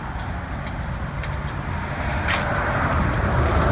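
Road traffic: a car's tyre and engine noise, growing louder in the second half.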